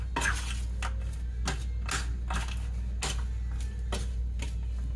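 Pecan halves clicking and tapping against a metal pie pan as a hand spreads them out: irregular sharp clicks, roughly half a second to a second apart, over a steady low hum.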